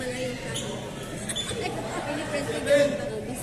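Badminton rally: a few sharp racket strikes on the shuttlecock, over voices chattering and echoing in a large hall.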